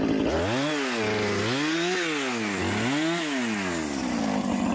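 Two-stroke chainsaw bucking a fallen tree trunk, its engine pitch rising and falling in three smooth swells about a second apart as the load in the cut changes, then holding steadier near the end.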